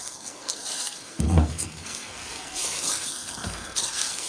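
Footsteps and rustling through brush and undergrowth, a few irregular short crunches and cracks, the loudest about one and a half seconds in.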